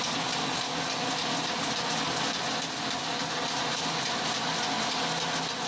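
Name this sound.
lathe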